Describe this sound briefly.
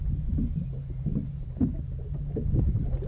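Wind buffeting the microphone and water slapping against a small boat's hull in uneven surges, over a low steady hum.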